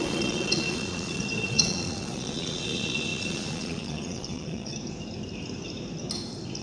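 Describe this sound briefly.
Liquid being swirled in a glass conical flask during an EDTA titration, with a few light glass clinks as the flask is moved under the burette.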